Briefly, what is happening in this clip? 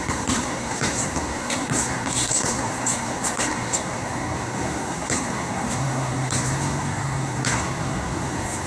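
A basketball bouncing on an asphalt outdoor court.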